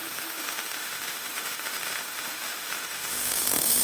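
MAG welding arc running steadily on a vertical-up weld in 4 mm steel plate at 80 amps, an even hiss that grows louder near the end.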